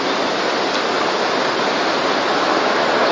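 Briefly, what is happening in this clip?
Steady outdoor background hiss.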